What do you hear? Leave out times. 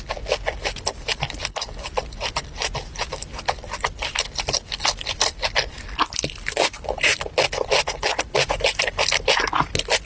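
A person biting into and chewing saucy glazed grilled chicken: a dense, continuous run of small mouth clicks and smacks.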